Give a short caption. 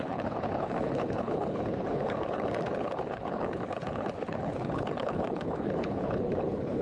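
Steady rushing wind over the microphone and road noise from a bicycle riding along town streets, with scattered small clicks and rattles.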